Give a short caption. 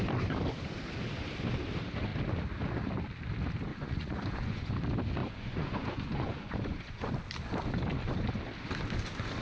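Wind rushing over the microphone of a camera riding on a mountain bike down a rough dirt singletrack, with frequent short knocks and rattles from the bike jolting over the trail.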